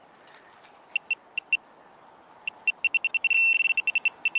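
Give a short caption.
Handheld metal-detecting pinpointer probed in a dig hole, giving short single-pitch beeps now and then.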